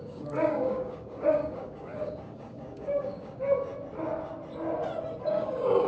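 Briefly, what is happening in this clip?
A large dog vocalizing close up. It gives one long call that falls steeply in pitch.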